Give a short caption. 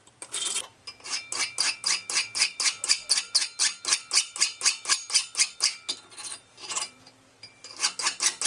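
Flat file rasping back and forth over a steel blank cut from a table saw blade.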